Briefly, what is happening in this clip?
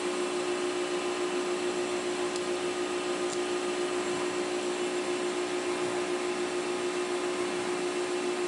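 Mori Seiki NVX5100 CNC vertical machining center running, a steady mechanical whir with a strong held hum.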